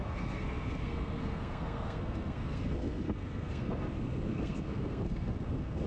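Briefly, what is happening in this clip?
Street traffic with wind rushing over the microphone.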